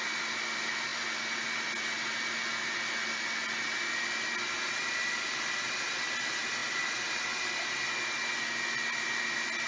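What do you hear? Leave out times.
Electric food processor motor running steadily at full speed, an even whirring hiss with a steady high whine, as it blends a thick chickpea-and-tahini paste into hummus.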